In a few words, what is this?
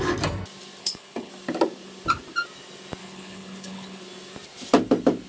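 woodworking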